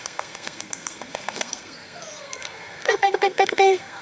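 A person making playful mouth noises at a baby: a quick run of sharp tongue clicks, then a loud string of short, high squeaky voice sounds over the last second.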